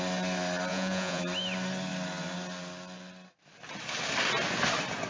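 A motor running steadily with an even drone, which cuts off abruptly about three seconds in; after a brief gap comes a loud rushing noise.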